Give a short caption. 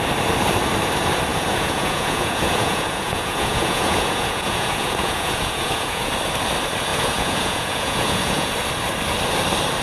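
Ground fountain firework burning with a steady hiss as it sprays sparks.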